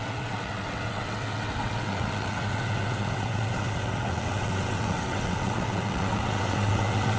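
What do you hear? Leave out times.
Heavy diesel engine of earthmoving machinery running steadily.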